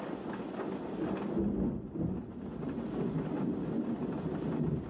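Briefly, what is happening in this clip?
Heavy rain pouring in a windy storm: a dense, steady hiss over a low rumble.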